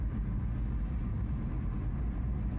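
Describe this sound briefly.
Steady low rumble of a car's engine and tyres, heard from inside the cabin at highway speed.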